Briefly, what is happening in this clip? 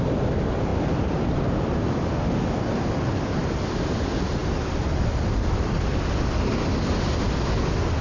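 Heavy surf breaking and churning against shoreline rocks in rough sea, a continuous wash of crashing water.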